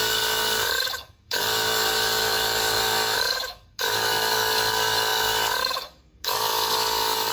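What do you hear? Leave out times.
Ingco CACLI2001 20 V cordless tyre inflator's compressor running free with no tyre attached, a steady even-pitched motor sound.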